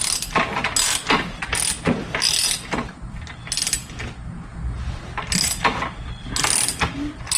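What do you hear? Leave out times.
Ratchet wrench clicking in repeated strokes as the crankshaft of a 2005 Suzuki GS500F engine is turned over by hand, rotating the engine to get oil flowing up to the cams after a shim change. The clicks come in short strings.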